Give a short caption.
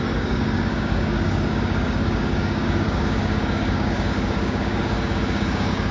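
Inside the passenger saloon of a Class 150 Sprinter diesel multiple unit: the underfloor Cummins diesel engine drones at a steady speed over wheel and rail running noise. The level stays even throughout, with no change in engine note.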